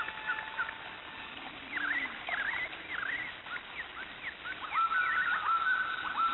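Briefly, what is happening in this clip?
Several songbirds chirping over a steady outdoor hiss.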